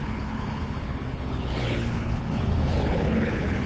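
Road traffic going past: a steady low rumble, with a car swishing by about two seconds in.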